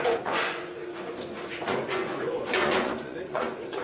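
Table football in play: several sharp knocks of the hard ball being struck by the rod figures and hitting the table, as a goal is scored.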